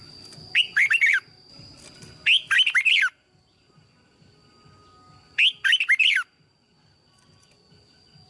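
Red-whiskered bulbul singing three short, loud phrases, each a quick run of falling notes, with pauses of a second or two between them.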